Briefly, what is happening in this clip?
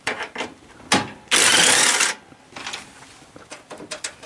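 Cordless power driver spinning out the bolts of a lawn tractor's plastic fender panel in short runs.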